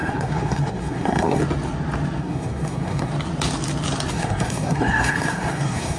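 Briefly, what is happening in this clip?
Plastic shrink-wrap crinkling and crackling as fingers tear and peel it off a cardboard trading-card blaster box, with a few sharp crackles scattered through.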